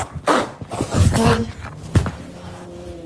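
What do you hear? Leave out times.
Fabric rustling and handling noise as a kitten is moved from a person's arms onto a sofa, in several scuffling bursts.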